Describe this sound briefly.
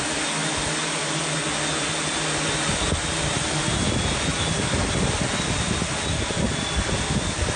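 Electric motors and propellers of an X8 coaxial octocopter with T-Motor motors, first spinning steadily on the ground.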